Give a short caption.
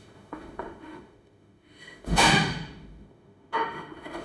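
A plate handled against a table: a series of sharp clattering knocks, each with a short ringing tail.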